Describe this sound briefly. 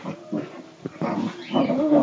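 A boxer and a basenji play-fighting.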